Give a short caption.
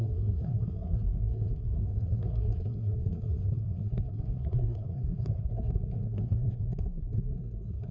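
Gravel bike rolling along a gravel road, heard through a GoPro: a steady low rumble of tyres on gravel and wind on the microphone, with scattered light ticks of grit and rattle.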